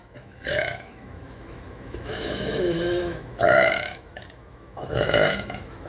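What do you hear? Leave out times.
A woman burping loudly, over and over.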